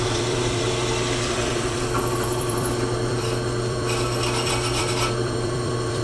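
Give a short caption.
Drill press running steadily, its motor hum constant, as the bit drills pilot holes through a flat-stock steel plate.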